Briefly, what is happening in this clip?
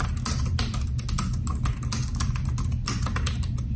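Bluetooth keyboard keys clicking as a sentence is typed.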